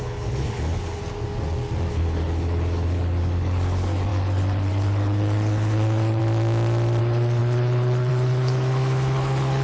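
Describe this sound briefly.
Tuk-tuk's small engine running under load, heard from the open passenger seat.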